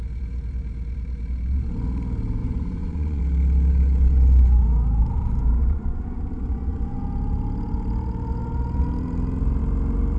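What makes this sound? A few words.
motorcycle engine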